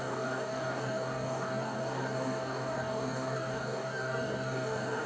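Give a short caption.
SilverCrest stand mixer's motor running steadily at one pitch, turning its dough hook to knead bread dough.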